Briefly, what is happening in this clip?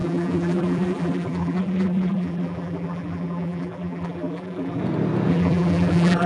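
Truck's diesel engine running at low speed, heard from inside the cab, its pitch rising and falling a little.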